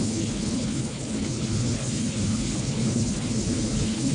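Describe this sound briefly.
Gravity-feed paint spray gun hissing as it sprays white paint onto a car bumper, cutting in and out as the trigger is pulled and released.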